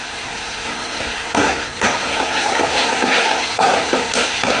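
Onion masala paste sizzling in oil in a kadhai while a slotted metal spatula stirs and scrapes it, with several sharp clicks as the spatula knocks against the pan.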